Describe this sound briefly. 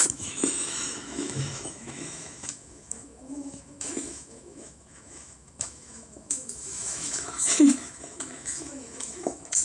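A large raw apple being bitten and chewed right at the microphone.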